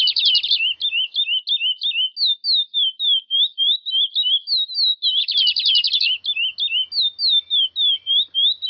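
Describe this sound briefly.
Baderna track.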